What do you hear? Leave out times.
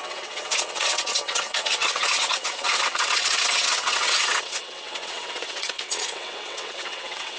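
Hand ratchet clicking in several bursts as bolts are taken off an engine, with clinks of metal tools and parts in between.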